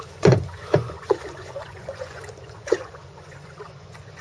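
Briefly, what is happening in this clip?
Kayak paddling: a series of sharp knocks and splashes from the paddle against the kayak's hull and the water.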